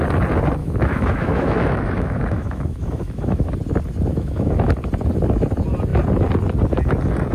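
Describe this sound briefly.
Wind buffeting the microphone on the open deck of a moving water taxi, a loud, gusting rumble over the boat's running noise.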